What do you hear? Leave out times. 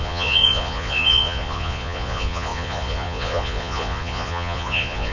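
Nature soundscape: a stream trickling steadily.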